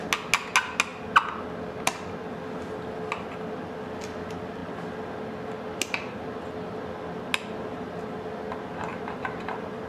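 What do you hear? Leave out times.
Sharp metal clicks and clinks of needle-nose pliers against new cotter pins and the steel retaining plate on a motorcycle rear drum brake's shoes as the pins are bent over.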